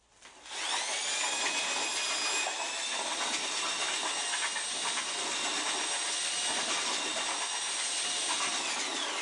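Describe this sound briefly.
Electric drill with a paddle mixer stirring a wet mix in a bucket.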